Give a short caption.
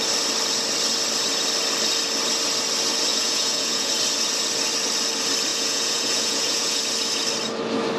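Metal lathe running with a turning tool taking a 30 thou cut along a Tufnol (fabric-reinforced phenolic) gear blank held between centres.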